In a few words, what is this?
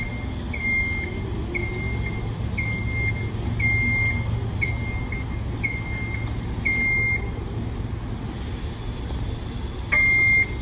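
lift alarm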